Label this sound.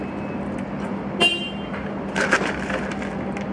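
frying food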